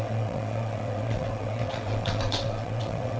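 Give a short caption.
A few scattered light clicks of a computer keyboard over a steady low hum.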